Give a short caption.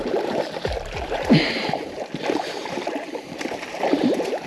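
Water splashing and sloshing in irregular bursts, with a few louder splashes, as a freshly landed fish is handled in the river shallows.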